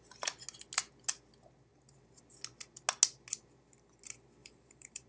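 Sharp, irregular small plastic clicks, the loudest about three seconds in: the on-off slide switch of a Logitech M305 wireless mouse being flicked on and off to test it after reassembly.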